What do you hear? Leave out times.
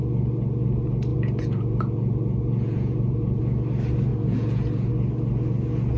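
A steady low hum runs throughout.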